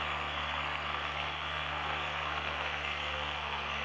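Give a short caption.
Dual-action polisher running steadily with a foam cutting pad and compound on car clear coat: an even, loud rushing hiss over a constant low motor hum. This is the cutting/compounding stage that takes out wet-sanding scratches.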